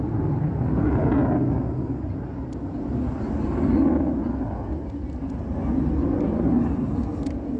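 Aircraft engine noise: a loud, continuous low rumble that swells and eases every couple of seconds.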